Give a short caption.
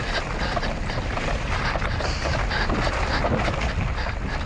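Mountain bike being ridden on a woodland trail: wind buffets the microphone over a steady rush of tyre noise, with frequent short rattles and knocks from the bike over rough ground.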